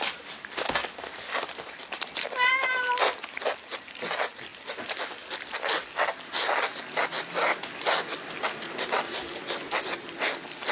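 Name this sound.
cat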